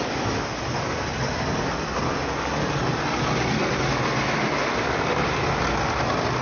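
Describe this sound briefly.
Antique Märklin 'Storchenbein' tinplate toy locomotive running on 0 gauge track, its mechanism whirring and its wheels rattling on the tinplate rails.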